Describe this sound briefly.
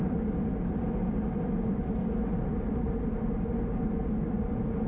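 Steady rush of wind and road noise on a camera riding on a racing bicycle at speed.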